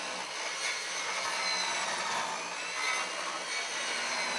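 Makita magnesium circular saw cutting through a BlueDuct duct pipe: a steady cutting noise with a faint high whine from the running blade.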